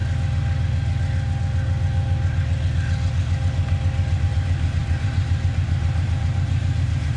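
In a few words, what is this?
train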